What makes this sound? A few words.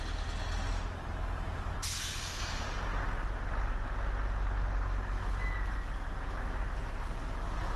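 engine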